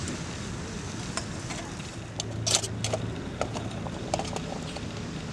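Light metallic clicks and clinks of a brass burner ring and a titanium cup being handled on a small titanium stove, with a short cluster of louder clinks about two and a half seconds in. Aluminium foil crinkles as it is pressed over the cup.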